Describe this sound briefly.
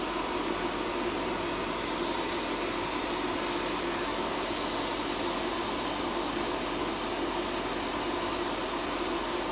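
Boeing 777's twin turbofan engines whining steadily at taxi idle, blended with the steady rush of road traffic passing close by.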